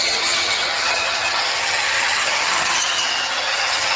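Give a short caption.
Hand-held power grinder with an abrasive disc running against a steel truck frame rail, stripping rust and flaking paint down to bare metal. A loud, steady high-pitched whine with grinding noise, its pitch wavering slightly as the disc is pressed and moved, easing off briefly a couple of times.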